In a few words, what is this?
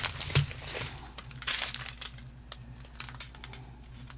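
plastic bag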